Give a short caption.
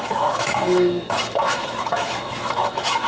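Metal spoon stirring a thick tomato-paste sauce in a stainless steel pot, with a few sharp clinks of the spoon against the pot.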